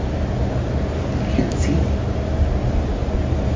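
A quiet room with a steady low hum, and a faint whispered word about one and a half seconds in.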